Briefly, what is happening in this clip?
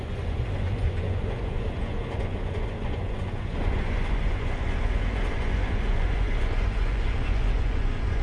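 A vehicle driving, its engine and road noise running steadily, with a horn sounded along the way.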